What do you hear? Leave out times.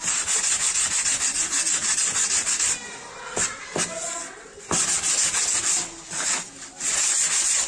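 Sandpaper block rubbed quickly back and forth over a thin XPS foam tail surface, shaping it into an airfoil.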